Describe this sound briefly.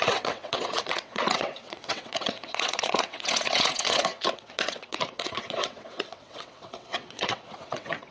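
Packaging of a small building-brick set being opened and handled: tearing and crinkling of the packaging, with a long stretch of tearing or rustling early on, and scattered clicks and knocks as the box and the plastic bag of bricks are moved about.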